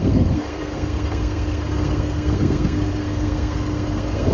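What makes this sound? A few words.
lathe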